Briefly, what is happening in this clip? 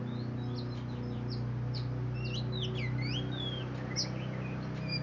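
Oriental magpie-robin of the black form (kacer hitam) singing in its cage.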